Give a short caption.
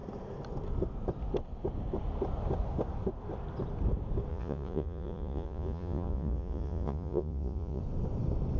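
Skateboard wheels rolling over a concrete sidewalk: a continuous rumble broken by frequent clicks as the wheels cross cracks and joints.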